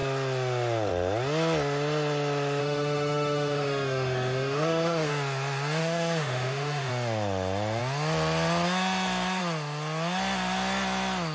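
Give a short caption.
Echo two-stroke chainsaw cutting through a log at high revs, its pitch sagging each time the chain bites under load and climbing again as it frees.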